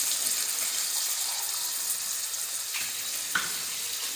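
Browned onions in a pot of just-added water bubbling and sizzling: a steady, even hiss. Two faint clicks come about three seconds in.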